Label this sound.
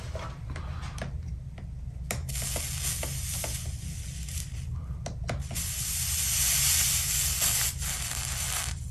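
soldering iron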